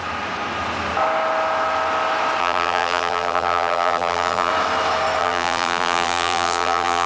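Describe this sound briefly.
Kansas City Southern freight locomotive's air horn sounding the grade-crossing signal as the train approaches a road crossing: two long blasts, a short one and a final long one, each a chord of several steady notes.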